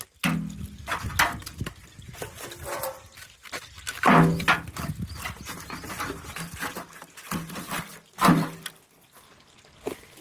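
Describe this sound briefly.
Split oak logs knocking and clattering as they are stacked by hand onto cedar kindling in a rusty steel drum fire pit.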